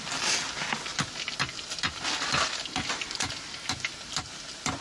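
Sharp knocks at a steady, even pace of about two a second, each short and clear-cut, over a low background with a brief hiss near the start.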